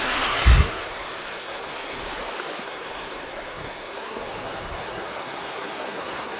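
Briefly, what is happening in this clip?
Shallow stream babbling over stones: a steady rush of flowing water.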